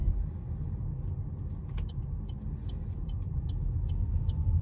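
Steady tyre and road rumble inside an electric car's cabin, driving at about 40 km/h with no engine note. From about two seconds in, a light, even ticking comes two to three times a second.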